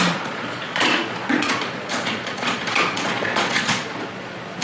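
Plastic toy parts clicking and knocking as the Shark Zord's tail-half arm swords are fitted onto the Jungle Pride Megazord figure's arms: a handful of irregular clicks and rattles.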